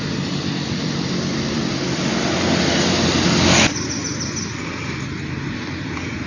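A steady engine hum, growing louder, that cuts off abruptly about four seconds in. A quieter outdoor background follows.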